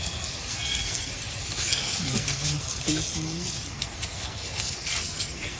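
Macaques' soft calls: a few short high squeaks early on and two brief low grunt-like notes about halfway through, over a steady low outdoor background.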